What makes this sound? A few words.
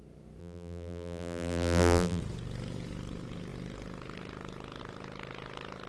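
engine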